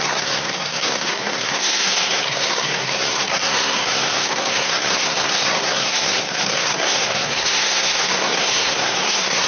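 A drum kit on a wheeled frame, dense clattering with crashing cymbals, very loud and noisy.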